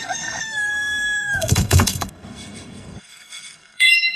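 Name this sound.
rooster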